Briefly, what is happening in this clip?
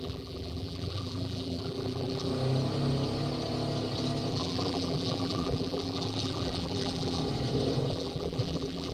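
Utility vehicle's engine running as it drives across rough ground.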